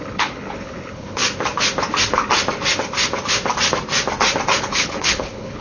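Pump-action setting spray bottle misting onto the face: one spritz, then a fast run of short spritzes at about five a second, and a last spritz near the end.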